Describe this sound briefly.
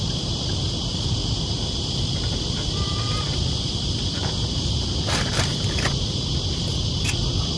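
Insects chirring steadily at a high pitch over a low background rumble, with scattered faint clicks and taps from hands handling wires.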